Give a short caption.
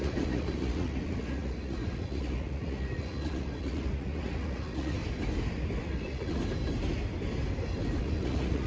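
Freight train cars loaded with containers rolling past close by: a steady rumble of steel wheels with a clickety-clack over the rail joints.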